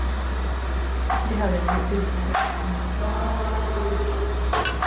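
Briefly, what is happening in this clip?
A metal spoon clinking and scraping a few times as it scoops momo filling onto wrappers, over a steady low hum.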